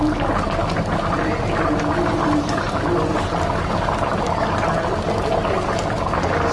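Black beans in their broth, with rice and water, boiling in a frying pan: a steady bubbling with many small pops.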